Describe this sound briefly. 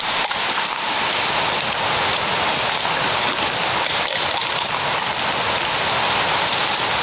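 A steady rushing hiss of forest ambience, with scattered small snaps and rustles as bamboo stems are pushed aside and a bamboo shoot is cut with a machete.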